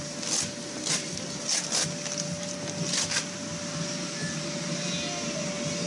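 Electric blower of an inflatable bounce house running with a steady hum and a constant tone. About five sharp taps or knocks come between about a second and a half and three seconds in.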